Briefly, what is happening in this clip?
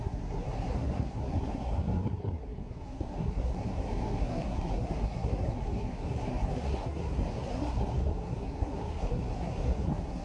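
Steady, low rush of wind buffeting the microphone of a camera on a hang glider in flight.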